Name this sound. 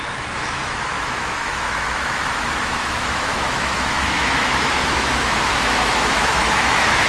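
stream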